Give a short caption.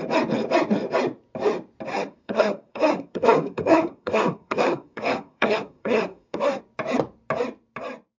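A wood file rasping across wood.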